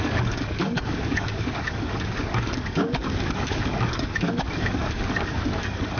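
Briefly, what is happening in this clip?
Antique stationary gas engines running: first a small vertical Fairbanks-Morse engine with spinning flywheels, a steady low chugging with rapid mechanical clatter and a thin high tone.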